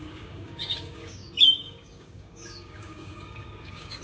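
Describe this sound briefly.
Small cage birds in an aviary chirping.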